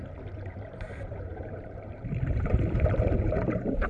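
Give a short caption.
Scuba diver's breathing through a regulator, heard underwater.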